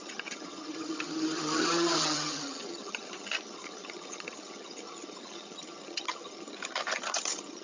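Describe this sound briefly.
Scattered clicks and knocks of a plastic scooter body panel being handled and fitted onto the frame, over a steady low hum.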